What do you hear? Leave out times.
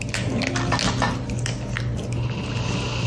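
Maltese dog eating from a person's fingers: soft wet chewing and lip-smacking clicks, scattered irregularly, over a steady low hum.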